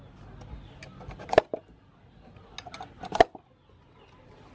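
Knife chopping down through a peeled green papaya onto a wooden chopping board: two sharp knocks about two seconds apart, with a few lighter taps just before the second.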